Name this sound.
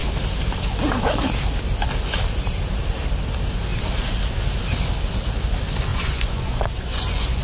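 insect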